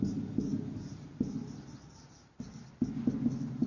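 Marker writing on a whiteboard: a run of short scratchy strokes and light taps, pausing briefly about two seconds in before the strokes resume.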